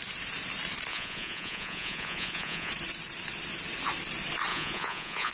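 Shredded cabbage and green capsicum sizzling softly in oil in a pan on low heat. A few short, light taps and scrapes near the end.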